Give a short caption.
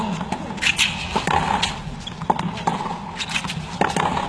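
Tennis ball bouncing on the hard court between points, a series of sharp, unevenly spaced taps, over a low murmur from the stadium crowd.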